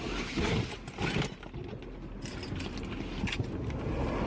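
Handling noises inside a car: rustling clothing and a lanyard being pulled over the head, with a few short knocks and a brief clatter about a second in and again later, over a steady low rumble of the car.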